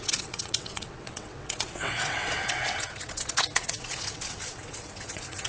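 Thin plastic minifigure packet crinkling and crackling as fingers pick and tear it open, with a denser stretch of rustling and tearing about two seconds in.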